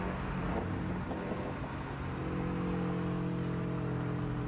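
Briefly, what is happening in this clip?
Cars running at highway speed, heard from inside a car's cabin: steady road and engine noise.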